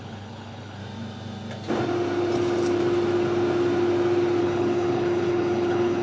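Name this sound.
metal lathe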